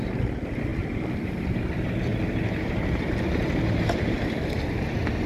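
An engine idling steadily: a low, even rumble with a faint hum.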